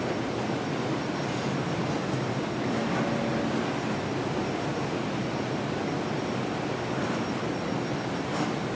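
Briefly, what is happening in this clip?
Steady room background noise, an even continuous hiss.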